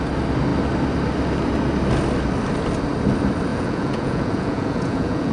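Cabin sound of a 1990 Volvo 240's four-cylinder engine cruising steadily at about 40 mph with the overdrive just engaged, over road noise and the air-conditioning fan.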